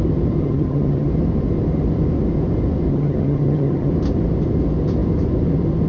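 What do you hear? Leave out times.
Airbus A320neo cabin noise in flight.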